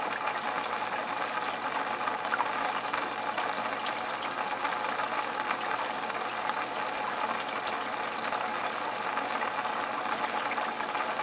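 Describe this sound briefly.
Steady running noise of an aquarium's water pump and moving water, with a faint steady hum and a dense fine crackle throughout.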